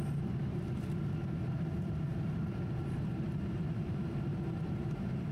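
Steady, loud cabin roar of a Boeing 777-200ER in flight, its engines and airflow heard from a window seat over the wing during the climb after takeoff.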